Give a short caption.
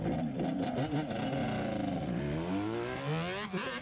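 Yamaha Banshee's twin-cylinder two-stroke engine revving hard as the quad pulls away.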